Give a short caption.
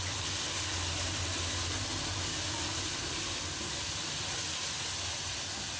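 Onion, tomato and green-chilli masala sizzling in oil in a nonstick wok as freshly added ground spices fry, stirred through with a spatula. A low steady hum sits underneath.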